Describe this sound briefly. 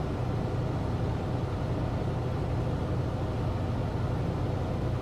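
Semi-truck's diesel engine running steadily, heard inside the cab as a low, even drone.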